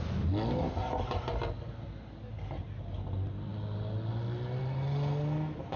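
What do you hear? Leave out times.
Brabus-tuned Mercedes-AMG GLE43 Coupe's twin-turbo V6 through a straight-piped exhaust, idling and revving several times, the pitch sweeping up and falling back each time. Sharp pops and crackles sound on the overrun.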